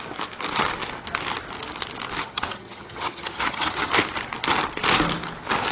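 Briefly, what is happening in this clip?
Plastic courier mailer bag crinkling and crackling as hands pull and work it open.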